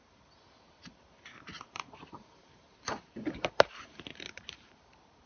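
A paper page of a picture book being turned: a scatter of faint rustles and crisp paper snaps, the sharpest nearly four seconds in.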